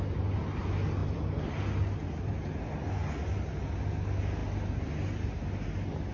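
Boat motor running steadily with a constant low hum, under a hiss of wind and water noise.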